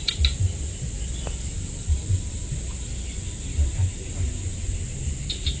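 Steady high-pitched drone of insects such as crickets along a jungle stream. Two short runs of four quick chirps come at the start and again near the end, over dull low thumps.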